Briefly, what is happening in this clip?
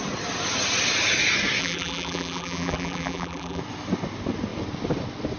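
Road noise from riding along a street in a moving vehicle: a continuous rumble of wind and running.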